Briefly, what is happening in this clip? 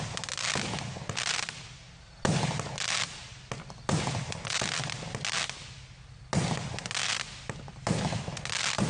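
Joker Fireworks 64-shot 15 mm (0.6-inch) firework cake, JF C15-64/01, firing: a quick run of launch thumps and bursts, each with a hissing tail.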